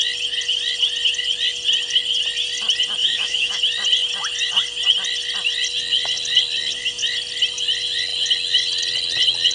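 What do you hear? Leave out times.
A frog chorus at a waterhole at night: many frogs calling together in a dense, fast run of short high-pitched notes.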